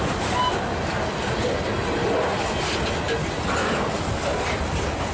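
Freight train cars rolling past close by: a steady, loud rumble of steel wheels on the rails, with a few brief faint squeaks.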